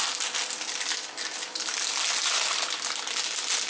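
A clear plastic bag crinkling and rustling in a steady run of fine crackles as it is opened by hand.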